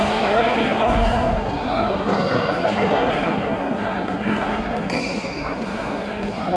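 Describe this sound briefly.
Voices talking in a large, echoing sports hall, with a few sharp knocks scattered through.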